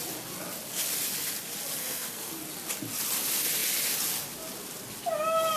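Kitchen scissors snipping through dry leftover flatbread, a series of crisp cuts with crackling. A cat meows once near the end, one call that rises and falls in pitch, the loudest sound here.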